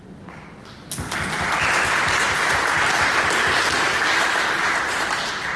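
Audience applauding. It breaks out about half a second in, holds strong, then thins out and fades near the end.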